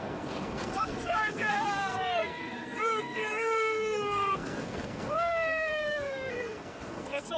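Riders screaming on a looping steel roller coaster: several yells, two of them long and sliding down in pitch, over wind rushing across the microphone.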